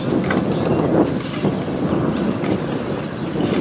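Horse-drawn carriage in motion: a steady clattering rattle of wheels and fittings with irregular sharp clicks, over the horses' hoofbeats.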